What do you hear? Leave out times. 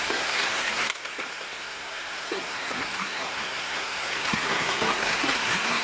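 A small creek running over a little cascade: steady rushing water.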